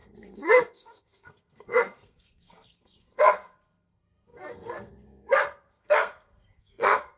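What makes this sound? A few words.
dog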